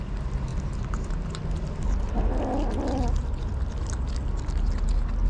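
Kittens eating cooked fish from a metal tray, with many small wet chewing and tearing clicks. About two and a half seconds in, a kitten gives a short, rough cry over the food.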